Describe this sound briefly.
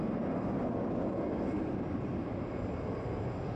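Jet airliner engines running on the runway: a loud, steady rumbling noise.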